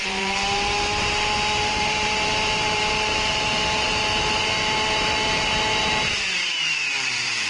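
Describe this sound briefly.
Robin 30cc two-stroke brush cutter engine idling.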